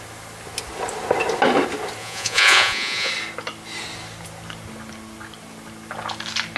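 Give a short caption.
A glass candle jar handled and set down on a wooden side table: a few light knocks.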